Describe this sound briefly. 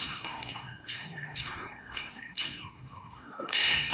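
Wet mouth sounds of a person eating snails in coconut-milk sauce.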